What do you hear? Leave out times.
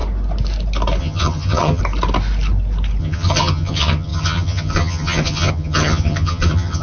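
Four-week-old Australian Shepherd puppies chewing dry kibble, with many small, irregular crunches and clicks.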